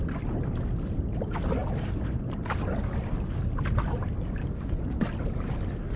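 Paddle strokes splashing in the water beside an outrigger canoe, a splash roughly once a second, over a steady low rumble of water.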